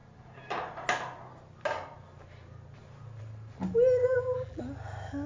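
A person's voice singing two long held notes, the first higher and sliding down into a lower one, after a few short rustling noises.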